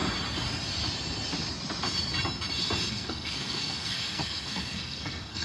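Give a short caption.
Freight train's autorack and tank cars rolling past close by: the steel wheels click irregularly over the rail joints over a steady rumble, with a high, thin wheel-on-rail whine.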